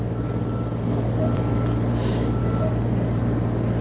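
A steady low hum, with a faint thin whistle that comes and goes three times as a disposable vape is drawn on.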